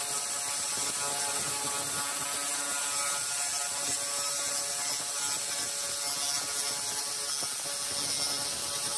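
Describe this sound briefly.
A handheld 300 W pulsed fiber laser cleaner buzzing steadily as its beam ablates rust from metal, a constant pitched rattle with a sizzling hiss on top.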